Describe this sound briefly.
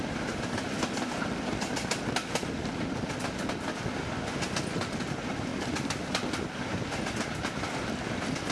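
Class 37 diesel locomotive's English Electric V12 engine working hard (a 'thrash'), heard from a carriage window behind it: a loud, steady drone, with wheels clicking over rail joints and wind rushing past.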